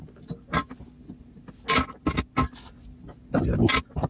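Light, scattered clicks and taps of a plastic remote-control housing and its circuit board being handled and fitted together, the sharpest tap about two seconds in. A short muffled rustle comes just before the end.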